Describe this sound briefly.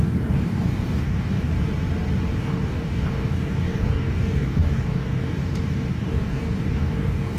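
Steady low rumble of an airliner's jet engines and cabin noise heard from inside the cabin while the plane taxis.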